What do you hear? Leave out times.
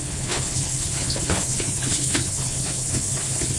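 Chopped onions frying in oil in a large pot, a steady sizzle.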